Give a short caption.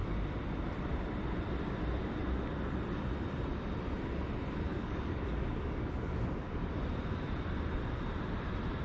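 Steady city street noise: a continuous low rumble of traffic, with a faint high whine that comes and goes.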